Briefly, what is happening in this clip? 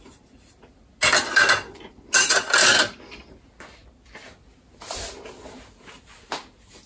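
Cutlery clinking and clattering against dishes: a single sharp click.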